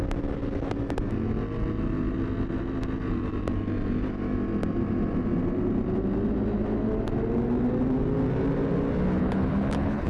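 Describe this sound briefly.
Ducati Panigale V4 superbike's V4 engine through a Termignoni exhaust, heard on board while riding. The engine note climbs slowly and falls back several times as the bike pulls and eases off.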